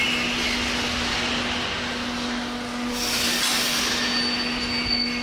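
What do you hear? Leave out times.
Sliding-wall freight wagon rolling slowly on rails while being shunted, its wheels rumbling steadily with a few brief high squeals. A steady low hum runs underneath.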